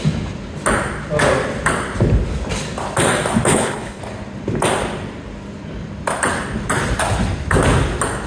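Celluloid-style table tennis ball clicking off bats and the table, a run of sharp separate ticks at uneven spacing.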